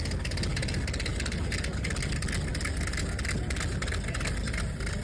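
A Shelby Cobra-style roadster's engine running loudly at low speed, with a rapid, steady exhaust beat.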